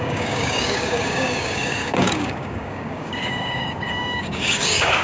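Small electric motor of a 1/12-scale RC crawler whining at a wavering pitch as the truck climbs a ramp, with one sharp knock about two seconds in and a steady high whine a second later.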